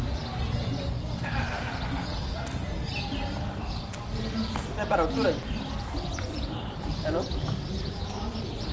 Pernambuco, República Federativa do Brasil - paisagem Escola junto aPraça
h4n 120/120